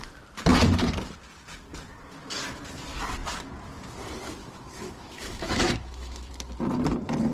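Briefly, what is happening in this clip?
Irregular scraping and knocking of hands-on work on a coolant hose and metal pipe.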